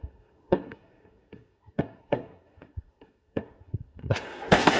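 Consumer fireworks shot up from the ground and bursting overhead: irregular sharp bangs, about two a second, then from about four seconds in a louder, dense crackling with rapid bangs.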